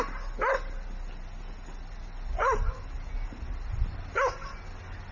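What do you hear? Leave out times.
A dog barking: about seven short, sharp barks at uneven intervals, some in quick pairs, over a low steady background rumble.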